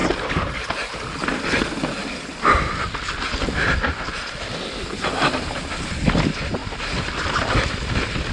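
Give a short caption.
2019 YT Jeffsy mountain bike riding fast down a dirt singletrack: tyres on dirt and roots with frequent knocks and rattles from the bike as it hits bumps, and wind buffeting the microphone.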